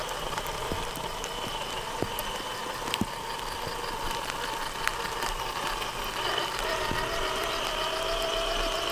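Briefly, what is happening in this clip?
Radio-controlled rock crawler's electric drivetrain, a sensored brushless motor and its gears, whining steadily as the truck crawls over wet rock and mud.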